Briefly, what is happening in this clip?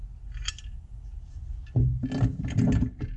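Rusty cast-iron hand-cranked meat grinder being handled and turned over on a wooden bench: scattered light metallic clicks and clinks.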